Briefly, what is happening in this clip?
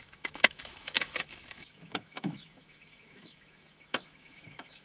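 Latex glove being pulled on and stretched over the hand.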